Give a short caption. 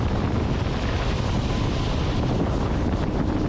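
Steady wind buffeting the microphone over the rush of a motor yacht's bow wave and spray along the hull at planing speed.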